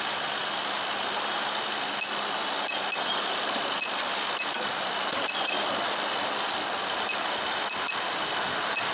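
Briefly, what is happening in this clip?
Metallic clicking of a canal lock paddle's ratchet and pawl as it is wound with a windlass.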